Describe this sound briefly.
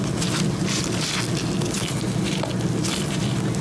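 Soft rustling and scraping of gloved hands twisting a throttle cable through the silicone bushing in a carburetor top.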